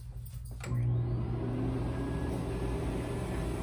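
Player piano's suction mechanism running as the paper roll winds on, before any notes play: a steady mechanical hum and rush. A few light clicks come in the first second, and the sound steps up louder about a second in.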